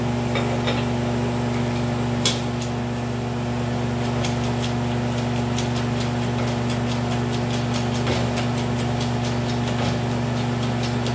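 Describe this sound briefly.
A steady low mechanical hum runs throughout, with scattered light metal clicks and ticks from a hydraulic bottle-jack press being worked to press a sleeve onto a bushing.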